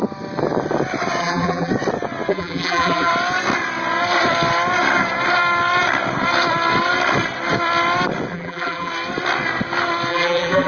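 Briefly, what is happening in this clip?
SAB Goblin 770 electric RC helicopter in flight, the whine of its rotors and drive repeatedly rising and falling in pitch as it manoeuvres.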